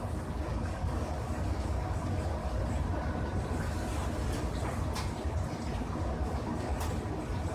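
Steady low rumble of commercial kitchen equipment running, with a few brief knocks or clatters over it.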